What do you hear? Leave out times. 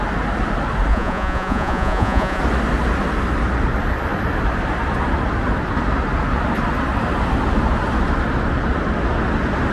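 Steady road traffic on a wide multi-lane city avenue: a continuous noise of cars driving past, with no single event standing out.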